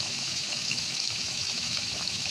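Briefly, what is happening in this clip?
Flour-coated chicken pieces deep-frying in hot oil: a steady sizzling hiss.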